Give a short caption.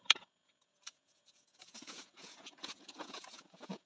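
Packing tape being ripped off a cardboard shipping box and the cardboard flaps pulled open: irregular tearing, crinkling and sharp clicks.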